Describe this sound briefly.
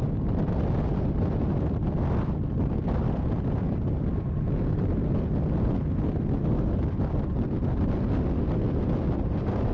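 Steady rumble of wind buffeting the microphone and road noise from travelling at highway speed alongside semi-trucks, with no distinct engine note.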